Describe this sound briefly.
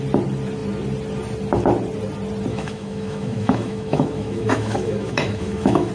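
Chicken pieces being mixed by hand into a thick curd, mint and spice marinade in a glass bowl.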